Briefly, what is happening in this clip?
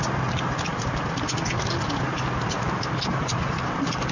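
Eating sounds: many small, irregular clicks and cracks as cooked crab shells are picked apart and eaten by hand, over a steady low hum.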